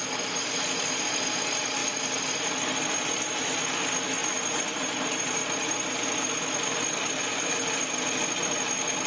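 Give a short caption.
Atlas-built metal lathe running steadily under power feed, with its lead screw and gear train engaged, as a high-speed-steel bit turns down an aluminium bar. A constant drive noise with several steady tones and a high whine, a lot noisier with the drive screw engaged.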